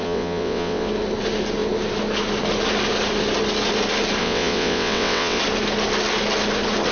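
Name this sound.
machine hum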